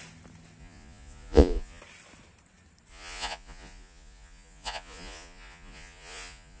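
A single sharp knock about a second in, followed later by two fainter clicks, over soft intermittent rustling.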